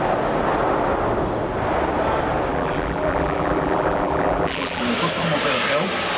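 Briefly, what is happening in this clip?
Steady, loud rumbling rush of a cruise boat under way on a canal.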